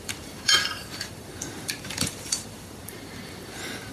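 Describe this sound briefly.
Metal spoon clinking against a ceramic soup bowl several times while eating.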